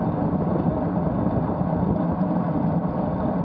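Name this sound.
wind noise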